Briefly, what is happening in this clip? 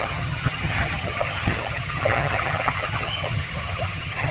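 Steady outdoor rushing noise, with irregular low wind buffeting on the microphone.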